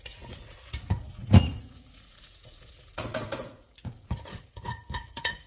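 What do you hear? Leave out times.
Chicken and bacon pieces sizzling in a hot enamelled cast-iron casserole while a utensil clinks and knocks against the pot and a steel bowl as the browned pieces are lifted out.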